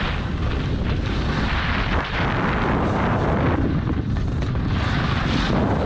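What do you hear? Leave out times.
Wind buffeting a body-worn camera's microphone as a skier runs fast down a groomed slope, a loud, steady rush that surges and eases, with the skis sliding and scraping over firm snow underneath.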